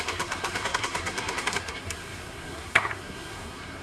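Sewing machine stitching at a fast, even rate while couching yarn onto fabric. It runs a little quieter in the second half, with one sharp click about three seconds in.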